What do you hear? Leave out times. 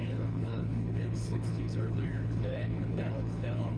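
Steady low hum of a car's idling engine heard from inside the cabin, with a man talking over it.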